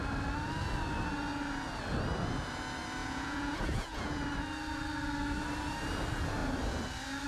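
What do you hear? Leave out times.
FPV quadcopter's electric motors and propellers heard through the onboard camera: a steady buzzing whine that shifts in pitch as the throttle changes.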